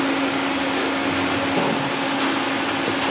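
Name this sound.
lathe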